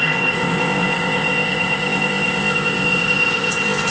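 Tormach PCNC1100 mill's Y-axis drive jogging the table at constant speed: a steady whine made of several fixed pitches that does not change in pitch or loudness.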